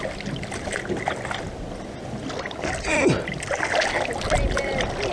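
Big red drum (bull redfish) thrashing and splashing at the water's surface beside a boat, with wind on the microphone. A short sound falling in pitch is the loudest moment about halfway through, and the sound cuts off suddenly near the end.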